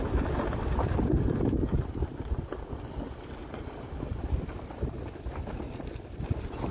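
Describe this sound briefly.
Wind buffeting the microphone over the low rumble of a car driving slowly on a gravel road.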